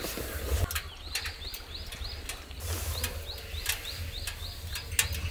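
A small bird calling in quick runs of short rising chirps, about three or four a second, with scattered sharp clicks and a low rumble.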